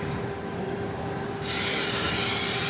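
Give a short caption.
Aerosol can of spray adhesive hissing in three long squirts.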